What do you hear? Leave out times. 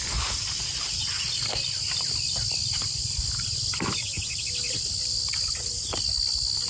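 Insects trilling steadily in the background over a low outdoor rumble.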